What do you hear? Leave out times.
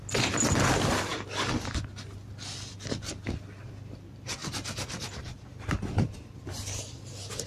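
A cat scrabbling and clawing at a crinkly fabric pop-up play tunnel, rustling and scratching the material in irregular bursts, with runs of quick claw scratches.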